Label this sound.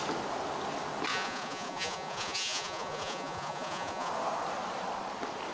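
knocks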